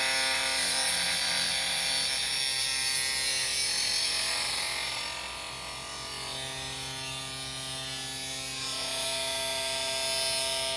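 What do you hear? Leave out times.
Right-angle grinder's cutting disc cutting through the metal housing of a hand-crank meat grinder: a steady motor whine with a grinding hiss.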